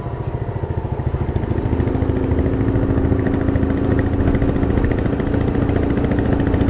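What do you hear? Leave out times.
Hero Glamour motorcycle's single-cylinder engine running under way on a hill road.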